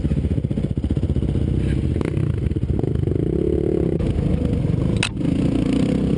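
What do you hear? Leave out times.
Off-road vehicle engine heard from the handlebars, running continuously and revving up and down as it rides over a rough dirt trail, with rattling and wind noise.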